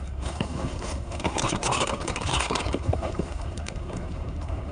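Rustling and light clicks of Subbuteo table-soccer cardboard boxes and plastic parts being moved about by hand in a plastic storage tub, busiest from about a second and a half to near three seconds in.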